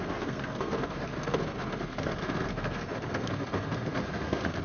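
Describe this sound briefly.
Heavy rain falling on a vehicle's roof and windows, heard from inside the cab: a steady, dense patter.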